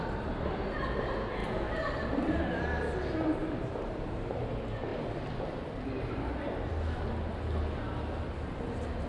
Altstadt, Bremen, Deutschland - bremen, katharinenklosterhof, shopping mall
Inside the glass roofed shopping center. The sound of steps passing by on the solid stone pavement.
soundmap d - social ambiences and topographic field recordings